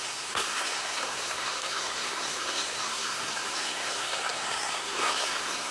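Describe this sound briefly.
Shallow stream trickling steadily over rocks. About a dozen sharp, irregular clacks of flat stones knocked together as they are laid in the stream bed.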